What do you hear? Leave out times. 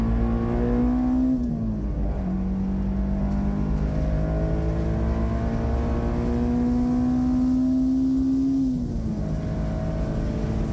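Honda S2000's naturally aspirated four-cylinder engine heard from inside the cabin, pulling hard on track.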